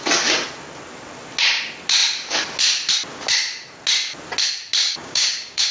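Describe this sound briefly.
Ratchet torque wrench working the cylinder head nuts of a Bedford RL engine. Scuffing handling noise and a quick clatter of ratchet clicks come first.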